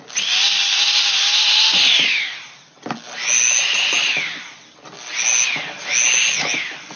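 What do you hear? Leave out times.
DeWalt electric sander with a 120-grit disc sanding a mini bike's exhaust pipe.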